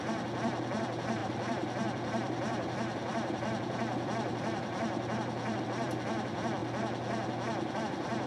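Vintage KitchenAid direct-drive top-load washer spinning: a steady motor hum under the constant whir of the spinning basket and load.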